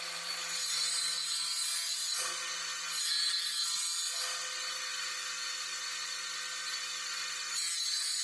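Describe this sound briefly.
Jointer running steadily.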